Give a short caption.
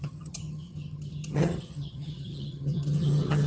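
A few sharp clicks and taps of a wire and soldering iron being worked against a circuit board.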